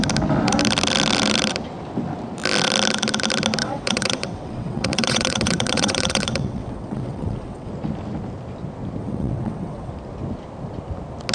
Lithuania, Utena, creaking tree
its always fascinatint to listen to creaking trees